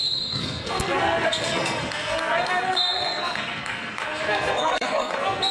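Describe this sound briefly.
Basketball practice on a hardwood court, echoing in a large gym.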